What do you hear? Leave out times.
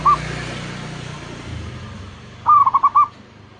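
Zebra dove (perkutut) cooing.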